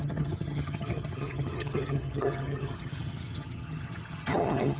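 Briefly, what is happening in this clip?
Tap water running into a stainless steel sink over cooked noodles in a metal colander, with several sharp clanks of pot and colander against the sink.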